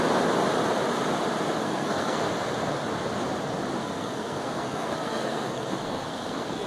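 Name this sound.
ocean waves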